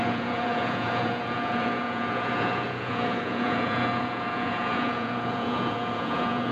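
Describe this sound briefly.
Refrigeration compressors of an ice plant running: a loud, steady machine drone with a constant hum and several held whining tones.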